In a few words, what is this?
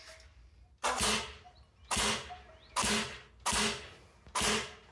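airsoft rifle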